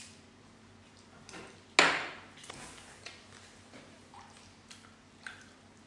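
Small clicks and crackles of cooked prawn shells being pulled apart by hand, with one louder sudden noise about one and a half seconds in that fades quickly.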